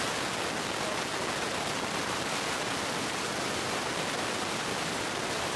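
A steady, even hiss with no distinct sounds standing out of it.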